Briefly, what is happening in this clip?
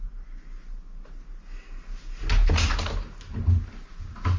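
Scattered clicks, knocks and low thumps of someone handling things and moving about a small room.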